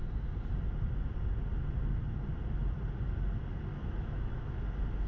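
Car slowing almost to a stop on a snow-packed road: a steady low rumble of engine and tyre noise, heard from inside the cabin, easing off slightly toward the end.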